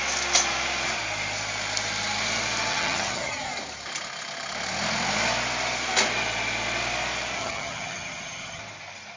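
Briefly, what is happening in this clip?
Kubota L5018 compact tractor's diesel engine running under load as it pushes and grades soil with a front blade, its pitch stepping up and down as the load changes.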